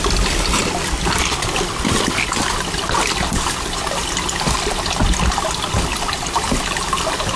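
Shallow creek water trickling over rocks, with scattered sharp knocks and crunches of footsteps on rocks, sticks and leaf litter.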